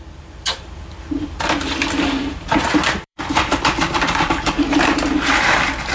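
Small decorative stones poured from a plastic bag onto the soil of a potted snake plant: rapid clicking and rattling of pebbles, with crinkling of the bag.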